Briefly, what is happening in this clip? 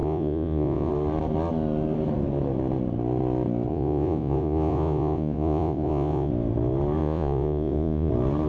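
Mini bike's engine being raced, the revs rising and falling continuously with the throttle.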